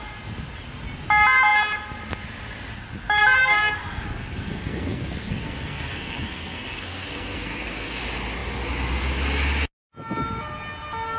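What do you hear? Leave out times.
Emergency-vehicle sirens in traffic.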